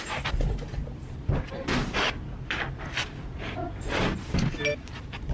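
Small dog panting and moving about while a sliding glass patio door is unlatched and pulled open, giving a run of short knocks and scrapes; the loudest knock comes about four seconds in.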